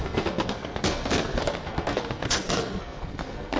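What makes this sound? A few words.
fireworks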